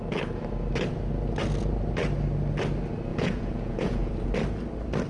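Boots of a ceremonial honour guard striking pavement in a slow, even march, a sharp step roughly every 0.6 seconds over a steady low rumble.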